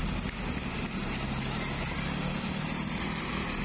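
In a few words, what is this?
bus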